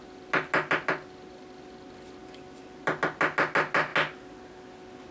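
Small sharp metal clicks and taps from a Zippo lighter being handled during flint replacement: a quick run of about four, then a run of about seven a couple of seconds later.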